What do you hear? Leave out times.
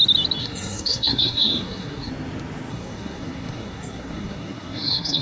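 A small bird chirping.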